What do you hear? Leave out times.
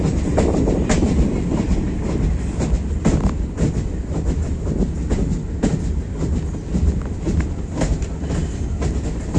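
Passenger train coach running at speed, heard from its open doorway: steady rumble of wheels on the rails with irregular clicks and clacks over joints and points.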